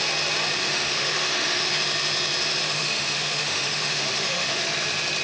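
Belt-driven machine spinning a motor armature, running steadily with a loud low hum and a thin high whine over it.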